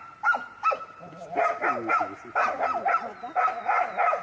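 Dog barking rapidly and repeatedly at a brown bear it is sparring with: about a dozen sharp barks, some in quick runs of two or three.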